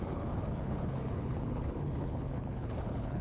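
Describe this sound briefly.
Honda Foreman ATV running at a steady cruise on a sandy dirt trail, with steady tyre and wind noise over the engine.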